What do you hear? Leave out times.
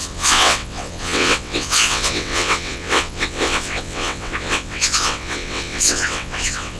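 A person chewing and crunching crispy breaded chicken strips and seasoned fries close to the microphone: irregular sharp crunches.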